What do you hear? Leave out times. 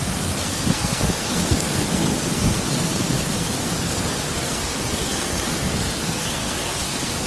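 Heavy tropical downpour hissing steadily on pavement and road. Low rolls of thunder rumble under it several times.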